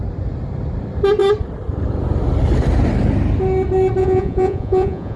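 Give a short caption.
Trucks driving by on the road, sounding their horns.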